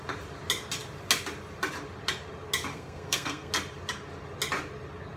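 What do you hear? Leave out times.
A stirring utensil clinking and scraping against a cooking pot as the pot's contents are stirred.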